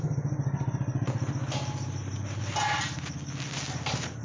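Hero Duet scooter's single-cylinder engine idling with a steady low pulsing. A few short rushes of noise sound over it, the loudest about three seconds in.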